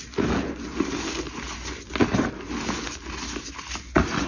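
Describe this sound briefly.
Fresh gym chalk mixed with lots of glitter being crushed and rubbed between the hands, a continuous gritty crunching with frequent irregular sharp crackles as crumbs and powder fall through the fingers.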